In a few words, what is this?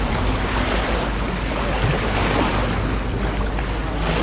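waves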